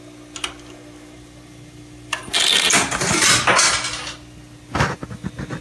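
Seeburg Select-o-matic 100 jukebox's mechanism clattering for about two seconds, a quick run of metallic clicks, with a few more clicks about a second later. Under it runs a steady electrical hum from the machine.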